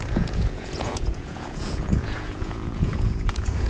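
Dirt bike engine idling with a low, steady rumble, under scattered light clicks and knocks.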